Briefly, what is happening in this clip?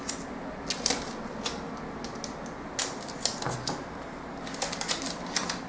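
Scattered light clicks and taps of paper pattern pieces being handled and pressed flat on a cutting mat, some coming in quick little clusters, over a faint steady background hum.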